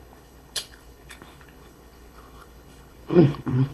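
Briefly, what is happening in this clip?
Close-miked chewing of a crunchy hard-shell beef taco: a few sharp, crisp clicks over soft mouth sounds.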